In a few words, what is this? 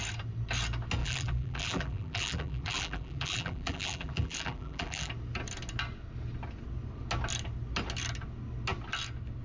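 ratchet wrench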